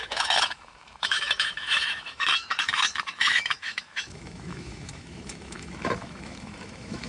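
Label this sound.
pot lid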